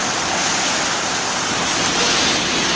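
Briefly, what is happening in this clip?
Traffic on rain-soaked streets: a steady hiss of tyres on wet pavement from passing buses and cars.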